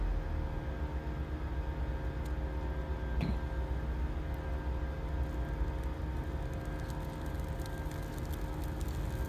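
Brush fire burning in a pit, crackling with sparse ticks that come more often in the second half as the flames build. Under it runs a steady low engine hum.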